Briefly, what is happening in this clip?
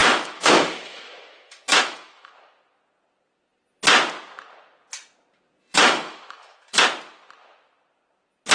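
Smith & Wesson M&P15-22P .22 LR semi-automatic pistol fired in slow, aimed single shots.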